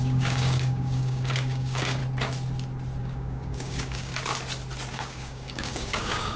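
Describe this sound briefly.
Sheets of paper and photographs rustling and crackling as they are lifted out of a cardboard box and handled, in scattered short bursts.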